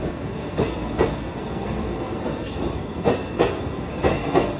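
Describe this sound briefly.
JR West 221 series electric train pulling out of the station and gathering speed. Under a steady low rumble.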